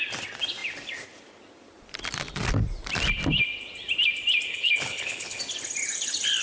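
Birds chirping over and over, with a fast high trill near the end. A few knocks and rustles come about one and a half to three and a half seconds in as a plastic model tree is pushed into sand.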